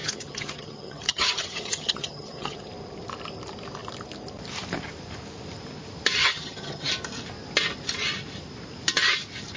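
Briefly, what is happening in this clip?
Metal utensils, a wire-mesh strainer and tongs, clinking and scraping in a wok of simmering water as the meat is skimmed and stirred, with splashes of liquid in several short bursts.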